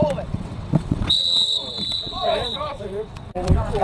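A referee's whistle gives one long, steady, high blast of about a second and a half, blowing the play dead; it is loudest in its first half second. Indistinct shouting voices are heard around it.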